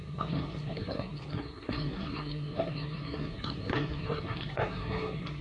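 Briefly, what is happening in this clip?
Close-up eating sounds: biting into and chewing crispy fried chicken in spicy Samyang sauce, with several sharp crunches scattered through the chewing.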